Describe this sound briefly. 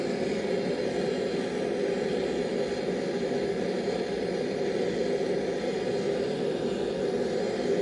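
Forge running steadily and loudly while a knife blade heats toward quenching temperature.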